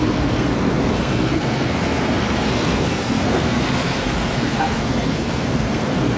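Strong tropical-storm wind blowing hard, a loud, even rushing noise with deep rumble.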